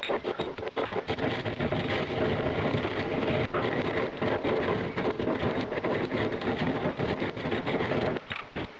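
Coffee beans being crushed and ground with a stone pestle in a stone mortar: a rapid, gritty crunching and scraping with small stone-on-stone knocks. It eases off briefly about eight seconds in.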